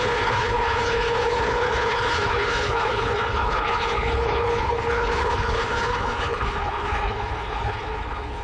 Silverstone Circuit, Towcester, UK - British Motorcycle Grand Prix 2017 ... moto two ...
moto two ... qualifying ... open lavaliers clipped to chair seat ...